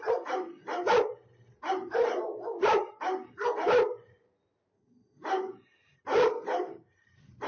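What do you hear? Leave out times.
Dog barking repeatedly, in quick runs of sharp barks broken by a few brief pauses.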